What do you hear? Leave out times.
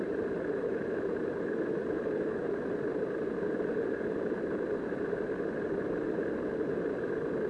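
River current heard through a submerged camera's housing: a steady, muffled rushing drone that does not change.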